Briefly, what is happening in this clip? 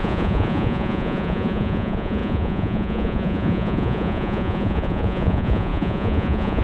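Loud, steady rush of airflow and propeller-motor noise from a radio-controlled FPV model plane in flight, picked up by its small onboard camera's microphone. A low motor hum fades in and out a few times as the throttle changes.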